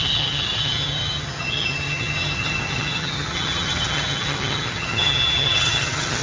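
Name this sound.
traffic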